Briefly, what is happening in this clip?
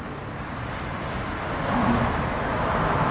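Road traffic noise.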